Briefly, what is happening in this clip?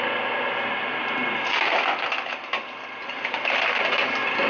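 Electric motor of a homemade screw-cone log splitter running with a steady hum while its threaded cone screws into logs.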